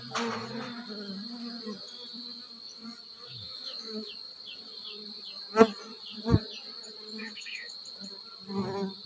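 Honeybees buzzing at the entrance of a nest in a hollow log, the hum swelling and fading as bees fly close, over a steady high-pitched insect drone. About five and a half seconds in, two sharp knocks come less than a second apart.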